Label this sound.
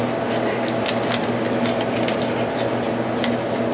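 marker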